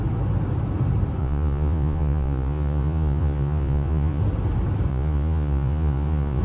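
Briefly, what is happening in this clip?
Steady low engine and tyre noise inside the cabin of a Citroën C3 1.0 with a three-cylinder engine, cruising at highway speed of about 130 to 140 km/h.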